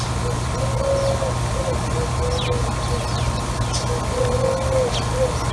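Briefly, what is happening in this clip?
A dove cooing in low, soft notes: a run of short coos.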